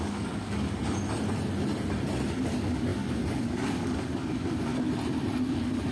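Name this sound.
train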